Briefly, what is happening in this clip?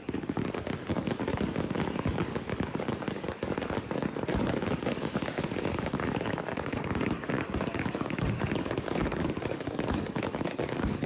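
Many New Year's Eve fireworks and firecrackers going off at once: a dense, unbroken barrage of bangs and crackling with no pause.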